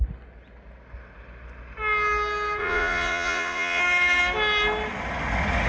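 LNER Azuma express train's two-tone horn sounded for about three seconds, stepping from a higher note down to a lower one and back up briefly at the end. It is followed by the rising rush of the train approaching at speed.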